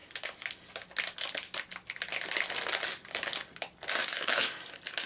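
Foil blind-bag pouch crinkling and crackling in the hands as it is worked open, in quick irregular crackles with louder bursts partway through.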